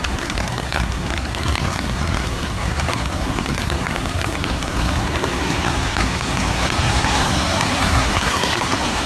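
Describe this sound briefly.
Heavy rain falling on a wet street and sidewalk: a steady hiss dense with sharp ticks of close drops.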